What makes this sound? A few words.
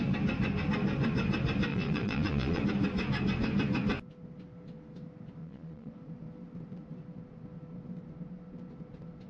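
ship engine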